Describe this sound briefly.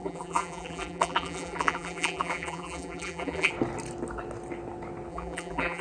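A person biting into and chewing crispy glazed Korean-style fried chicken wings, with scattered short crunches and wet mouth clicks, over a faint steady hum.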